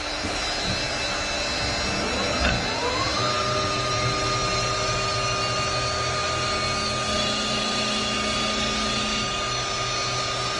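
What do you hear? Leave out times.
Automatic wood lathe running as its cutter turns a wooden spindle blank.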